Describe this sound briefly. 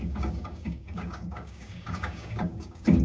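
Hands working on a gas furnace's draft inducer motor assembly: irregular clicks, knocks and scraping of metal parts, in three spells separated by short pauses.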